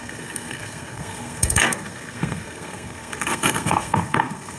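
Kitchen knife cutting through the hard core of raw red cabbage wedges and knocking on a plastic cutting board: one crisp cut about one and a half seconds in, then a quick run of four or five sharp cuts near the end.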